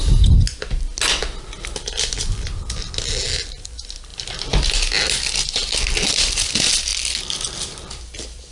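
The seal on a small cardboard box being cut with scissors and then picked at, peeled and torn off by hand, with the box rustling in the hands. The loudest stroke is right at the start, and a second busy stretch of tearing comes about four and a half to six and a half seconds in.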